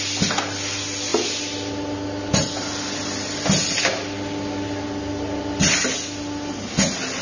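Desktop pneumatic tray sealing machine cycling: compressed air exhausts from its cylinders in five sharp hissing puffs, a second or two apart, as the sealing press and tray drawer move, over a steady hum.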